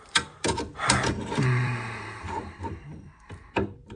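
Sharp clicks and metallic knocks of pliers and brass pipe fittings on a boiler gas valve as the connection nuts are taken up, with a longer, steadier noise lasting about a second and a half near the middle.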